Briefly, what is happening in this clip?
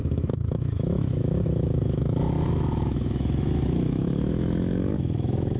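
Single-cylinder four-stroke sport quad engine running under way, its pitch rising and falling as the throttle is worked.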